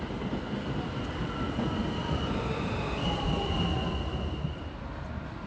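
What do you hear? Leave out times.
R179 subway train coming along the elevated track: a steady rumble and rattle of steel wheels on the rails.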